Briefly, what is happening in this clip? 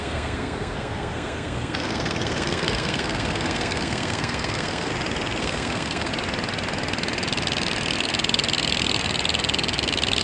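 Steady noise of fishing-boat engines running, blended with the hiss of surf breaking on the breakwater.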